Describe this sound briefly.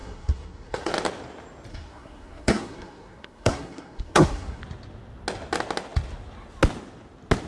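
Aerial fireworks display: about a dozen sharp bangs from shells bursting overhead at irregular intervals, each trailing off in a short echo.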